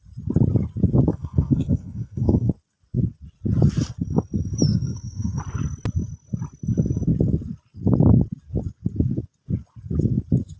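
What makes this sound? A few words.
wind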